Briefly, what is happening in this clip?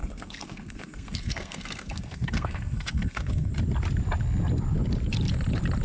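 Live eeltail catfish and spotted scats flopping in a wooden boat hold with a little water: scattered wet slaps and knocks against the planks, with water sloshing.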